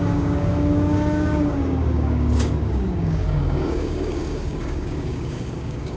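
Orion VII diesel city bus engine heard from inside the passenger cabin, pulling under power with a steady pitched drone over a low rumble. About one and a half seconds in, the pitch glides down as the revs drop, leaving the lower running rumble and road noise.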